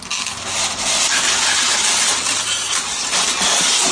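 Hands rummaging through styrofoam packing in a cardboard box: a dense rustling and crinkling with small clicks and knocks, starting about half a second in.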